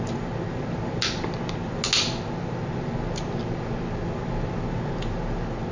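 Crab shell cracking as it is broken apart by hand to pick out the meat: two sharp snaps less than a second apart, about one and a half seconds in, and a few fainter ticks, over a steady fan hum.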